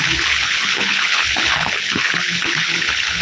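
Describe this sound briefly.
Heavy rain falling: a steady hiss with many scattered drips and splashes.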